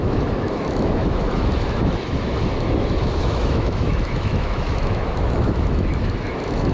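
Steady wind buffeting the microphone, with surf washing on the beach behind it.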